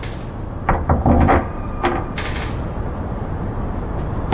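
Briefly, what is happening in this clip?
Scattered light knocks and clicks of hand work against a plywood panel: a screw and a cordless drill being handled at freshly countersunk screw holes.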